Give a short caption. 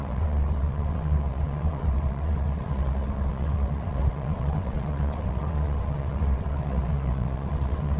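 Steady low rumble and rolling noise of a VIA Rail LRC passenger car in motion, heard from inside the coach.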